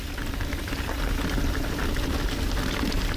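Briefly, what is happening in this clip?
Mountain bike tyres crunching and crackling over loose stones and gravel on a rocky singletrack descent, with a dense run of irregular clicks and rattles from the bike over the rough ground and a steady low rumble underneath.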